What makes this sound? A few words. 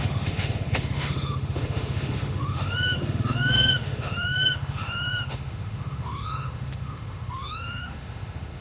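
monkey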